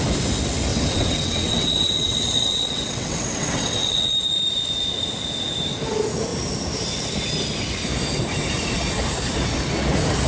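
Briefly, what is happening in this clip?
Freight train of loaded container flatcars rolling past.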